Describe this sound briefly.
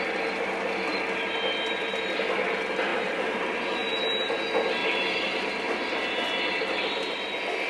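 Lionel O-gauge model freight train running on the layout's track.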